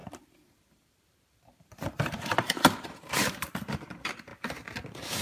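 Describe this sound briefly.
Cardboard action-figure box being opened by hand.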